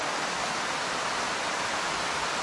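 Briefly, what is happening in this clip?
A shallow rocky creek flowing steadily over stones and riffles, an even rush of water.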